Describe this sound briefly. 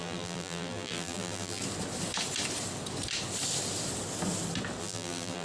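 Clear plastic bag crinkling as a laptop cooling pad is slid out of it, a few sharp crackles and light knocks of handling over a low steady background.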